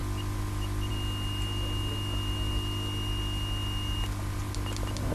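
Hot air rework station beeping as its temperature is set down: a couple of short high beeps, then one long steady beep of about three seconds, then quick short beeps again near the end. A steady low electrical hum runs underneath.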